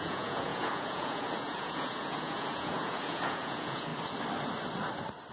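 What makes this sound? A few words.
factory machinery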